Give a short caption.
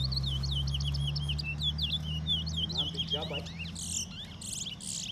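Caged songbird singing a fast string of chirps and trills, ending with a few higher, louder notes.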